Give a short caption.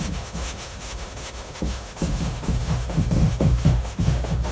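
A stiff hog's-hair brush scrubbing and dabbing oil paint onto a primed, stretched canvas in many short, rapid strokes, giving a dry, scratchy rubbing.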